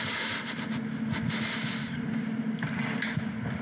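Rustling and a few light clicks as an Ethernet patch cable is handled and unplugged from a network switch, over a steady low background hum.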